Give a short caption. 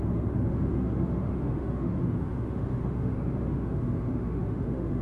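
Car driving at road speed on a country road: steady rumble of tyres and engine with wind noise.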